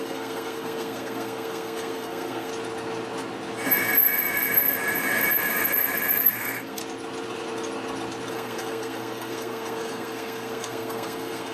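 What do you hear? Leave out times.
Metal lathe running with a steady motor and gear hum while an external thread is cut.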